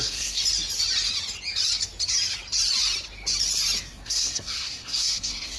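Forpus parrotlet chicks giving short, harsh, raspy squawks, repeated about two times a second.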